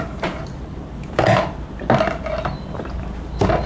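Watercolour painting materials being handled at the work table: about four separate light clicks and knocks, spread out.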